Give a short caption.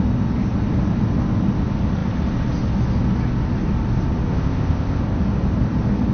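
Airbus A350-900 cabin noise on the takeoff roll and initial climb: the Rolls-Royce Trent XWB engines are running at takeoff thrust over a deep runway rumble, with a faint steady whine.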